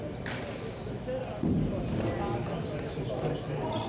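Ice hockey game sounds in a rink: indistinct voices throughout. There is a short sharp click about half a second in, and a single loud bang about one and a half seconds in, the loudest sound.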